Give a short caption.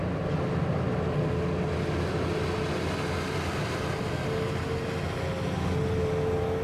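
Volvo EC480D excavator's diesel engine and hydraulics working, with a steady whine held over the engine's running.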